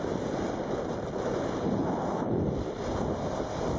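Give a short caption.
Wind rushing over the microphone of a camera carried by a skier moving downhill: a steady, loud rushing noise with only brief dips.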